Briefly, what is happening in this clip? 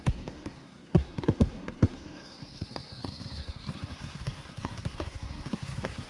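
Aerial fireworks going off in a rapid barrage of sharp bangs with crackling.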